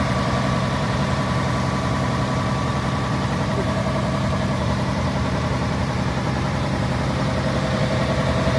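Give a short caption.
Diesel engine of a Mercedes-Benz Actros truck-mounted concrete pump idling steadily.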